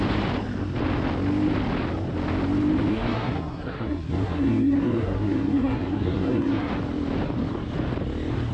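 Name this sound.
dirt bike engine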